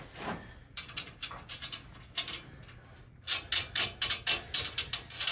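Metal clicking from a folding steel-tube piano tilter's frame as it is screwed into place: a few scattered clicks, then a quick, even run of about six clicks a second near the end, like a ratchet.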